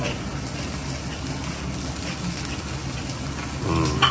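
Wagyu steak sizzling steadily on a teppanyaki griddle over a low steady hum, with a short sharp clack near the end.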